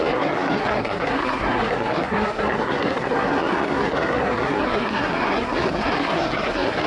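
Steady rush of wind buffeting the microphone while descending a mountain road at about 40 km/h, with no engine or other distinct sound standing out.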